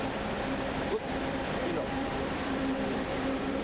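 Steady low mechanical hum of an idling coach engine, with a constant droning tone.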